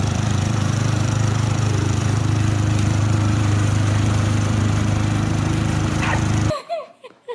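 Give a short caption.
Gasoline walk-behind lawn mower engine running steadily.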